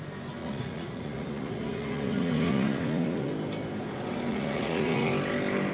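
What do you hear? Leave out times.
Motorcycles and cars accelerating away over a railway level crossing, heard from inside a bus, their engines rising and falling as they pass.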